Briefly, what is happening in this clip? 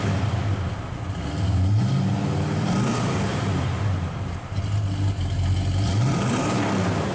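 1972 Chevrolet Chevelle's 402 big-block V8 idling steadily.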